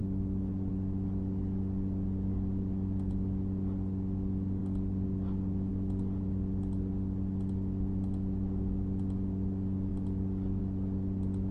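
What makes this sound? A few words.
electrical hum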